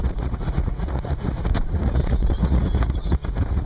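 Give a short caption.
Small motorboat under way at speed: a steady engine drone, water rushing past the hull, and heavy wind buffeting the microphone.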